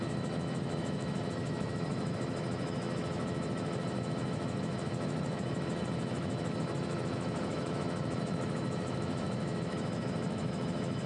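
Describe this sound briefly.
Helicopter in flight, heard from inside the cabin: a steady, unchanging drone of engine and rotors with several high, steady whining tones over it.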